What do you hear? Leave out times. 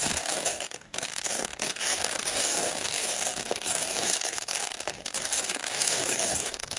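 Glass marbles clicking and clattering against each other in a dense, continuous rattle as a metal spoon stirs through a container full of them.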